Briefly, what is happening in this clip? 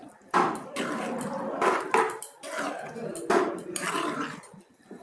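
A metal spoon scraping and knocking against a stainless steel pan as thick, soft khichuri of rice, lentils and vegetables is stirred and mixed, in a series of irregular strokes.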